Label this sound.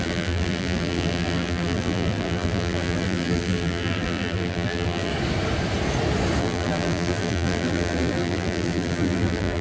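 freight train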